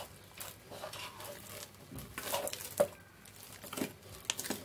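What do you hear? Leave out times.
Hands kneading soft, wet pizza dough in a bowl.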